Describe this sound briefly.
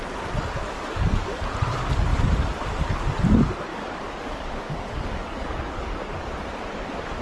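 River current rushing steadily over a shallow rocky bed.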